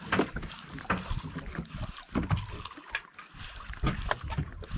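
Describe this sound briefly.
Water slapping and knocking irregularly against the hull of a small boat at sea, with wind on the microphone.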